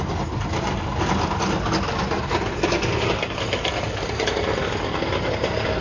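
Engines of classic and muscle cars cruising slowly past, a steady low exhaust rumble.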